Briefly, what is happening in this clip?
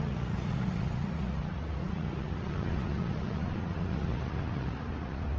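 Elevated metro train running along a concrete viaduct overhead, a loud steady rumble mixed with city traffic noise.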